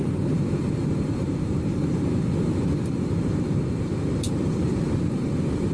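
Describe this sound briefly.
Steady low rumble of an Airbus A321 in flight heard from inside the passenger cabin: engine and airflow noise.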